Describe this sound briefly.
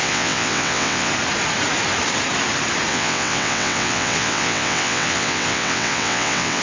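Floodwater rushing and heavy rain falling: an even, unchanging noise with no breaks or separate impacts.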